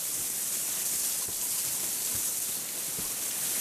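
A steady, high-pitched hiss that starts abruptly just after the beginning and holds at an even level.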